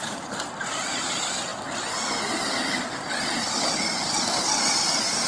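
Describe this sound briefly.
Electric radio-controlled car (Duratrax Evader) driving over grass and dirt, its motor and drivetrain a faint, steady whine and hiss.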